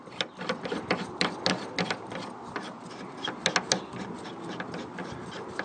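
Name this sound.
antenna mount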